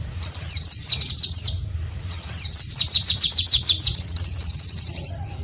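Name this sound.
white-eye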